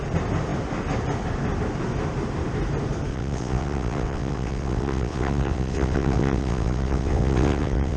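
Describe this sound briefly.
Steady, rumbling and clattering machinery noise inside a London Underground station, growing gradually louder as the escalators are reached.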